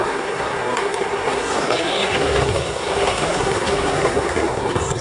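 A steady rushing noise with a few faint knocks and small high chirps.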